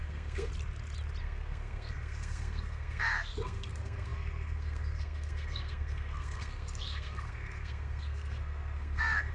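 A crow cawing twice, about six seconds apart, over faint chirping of small birds.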